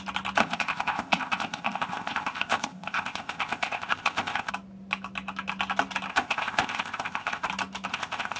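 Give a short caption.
Fast typing on a Corsair K70 RGB Rapidfire mechanical keyboard with Cherry MX Speed Silver linear switches: a dense, continuous clatter of keystrokes, broken by a few brief pauses.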